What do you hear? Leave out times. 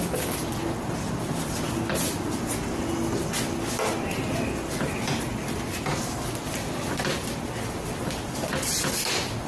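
Handling noise from cables being pulled and routed through a jet ski's hull and hood: scattered light clicks, taps and rustles.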